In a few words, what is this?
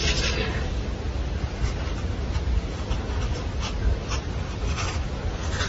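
paintbrush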